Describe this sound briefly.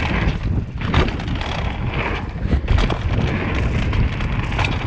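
Mountain bike being ridden down a dirt singletrack: a steady rush of wind on the microphone and low tyre rumble, with frequent clicks and clatters from the bike over the rough trail.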